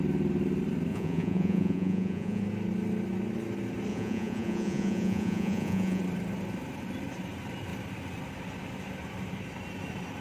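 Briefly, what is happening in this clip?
Road traffic.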